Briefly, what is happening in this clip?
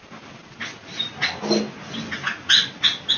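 Marker pen squeaking on a whiteboard in short, irregular strokes as words are written by hand.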